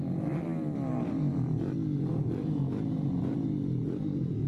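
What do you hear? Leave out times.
Small single-cylinder racing motorcycle engine running.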